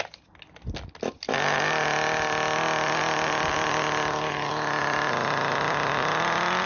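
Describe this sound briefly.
Small nitro RC car glow engine (HSP 94102 touring car) being pull-started: a few quick rattling pulls of the cord.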